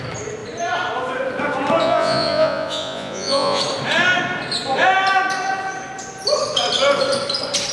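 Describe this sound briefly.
A basketball bouncing on a hardwood gym floor during a game, with players' and onlookers' voices carrying through the gym and a couple of brief high-pitched squeaks or calls.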